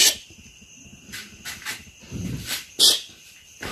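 Crickets trilling steadily in the night, broken by two short, sharp hissing bursts, one just after the start and one about three seconds in, with a few fainter low sounds between them.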